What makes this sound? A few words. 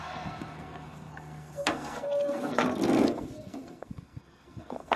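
voices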